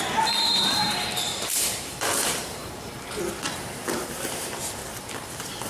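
Wrestlers' feet and knees hitting a rubber wrestling mat during a takedown drill: a short squeak about half a second in, then sharp slaps, two close together about one and a half seconds in and one more a couple of seconds later, in a large echoing gym.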